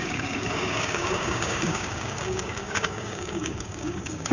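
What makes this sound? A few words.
frying egg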